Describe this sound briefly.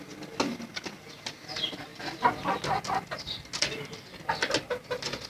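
Desi (native South Asian) chickens clucking softly and intermittently in their wooden coop, among many faint scattered clicks and scratches.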